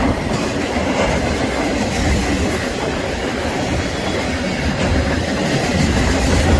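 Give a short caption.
Freight train of autorack cars rolling past close by: a steady rumble of steel wheels on rail, with occasional clicks over rail joints and a faint, steady, high wheel squeal.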